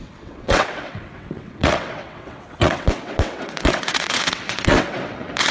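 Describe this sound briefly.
A 25-shot firework cake, the Jorge JW05 Pluton, firing its shots one after another. Each shot is a sharp launch bang and an airburst of stars.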